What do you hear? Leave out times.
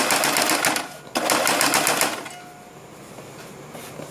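Electric household sewing machine stitching a folded fabric strip, rapid even needle strokes.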